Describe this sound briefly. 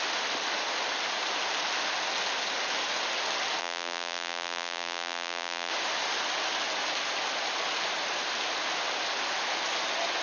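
Heavy rain pouring down, a dense, even hiss that holds steady throughout.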